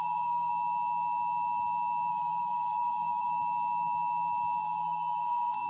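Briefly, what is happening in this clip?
Emergency Alert System attention signal.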